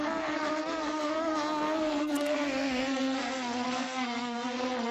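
Turbocharged engines of racing longtail boats running at full throttle: a loud, steady high-pitched drone that wavers a little and sags slightly in pitch toward the end.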